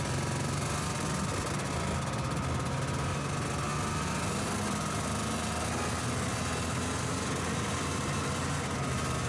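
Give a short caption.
1979 Ski-Doo Everest 444 LC snowmobile's two-stroke engine idling.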